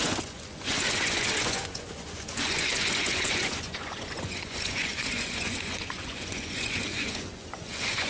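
Baitcasting reel being cranked in several short spells, its gears running with a light mechanical whir as a lure is retrieved; the longest spell comes in the second half.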